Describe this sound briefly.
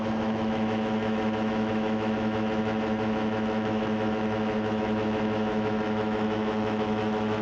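Paramotor engine and propeller running at a steady speed.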